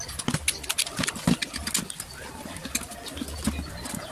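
Sharp clicks and knocks of an electric planer's plastic housing and aluminium plate being handled, with a screwdriver set against a screw, several in the first two seconds, then fainter ticks.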